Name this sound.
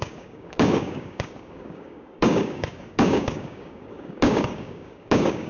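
fireworks cake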